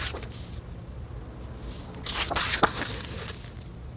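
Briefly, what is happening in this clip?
Pages of a large photobook being turned one after another by hand.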